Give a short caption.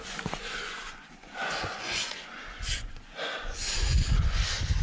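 A climber panting hard close to the microphone as he scrambles up rock, with hands and gear scraping and knocking on the rock.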